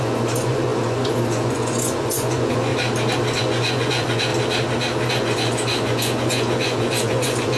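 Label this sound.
dog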